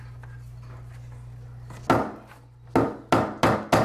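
Hammer blows on a wooden wall stud, fastening electrical cable to it: one blow about two seconds in, then a quick run of blows, about three a second, near the end.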